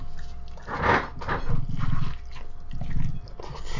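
Biting into and chewing a large beef burrito, in several irregular bursts.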